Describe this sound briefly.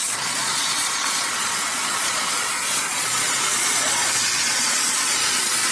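Bathroom tap running steadily into a sink.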